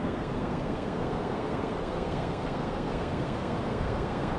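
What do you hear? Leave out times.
Ocean surf breaking on a beach: a steady, even wash of noise that barely rises or falls.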